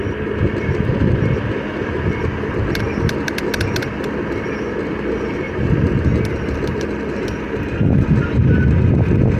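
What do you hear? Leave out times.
Scale RC hydraulic excavator (Wedico CAT 345D LME) working, its hydraulic pump running with a steady whine that drops out briefly now and then.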